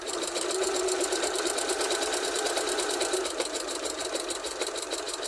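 Computerized sewing machine stitching a seam through cotton fabric at a steady speed: a rapid, even run of needle strokes that stops suddenly just before the end.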